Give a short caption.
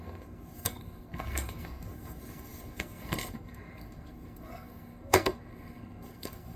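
Handling noise as the camera is set up and repositioned by hand: scattered light knocks, clicks and rustles.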